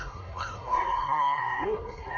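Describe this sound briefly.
Pinscher puppy crying: a few soft whimpers.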